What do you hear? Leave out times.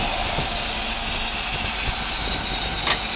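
Double Fairlie steam locomotive Merddin Emrys coupling up to its train: a steady hiss of steam, with occasional sharp metallic clanks.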